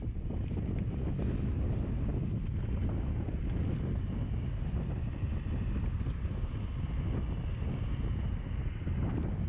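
Steady wind buffeting the microphone of a handlebar-mounted camera as a mountain bike rolls along a paved road, a deep, unbroken rumble.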